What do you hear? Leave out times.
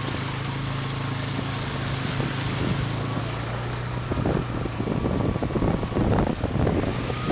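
A vehicle engine running steadily while driving through flood water, with wind on the microphone and the rush and splash of water.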